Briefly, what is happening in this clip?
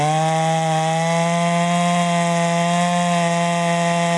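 Stihl MS660 98.5cc two-stroke chainsaw at full throttle cutting through a seasoned oak log. The engine pitch sags under load and climbs again as the chain frees up, several times over.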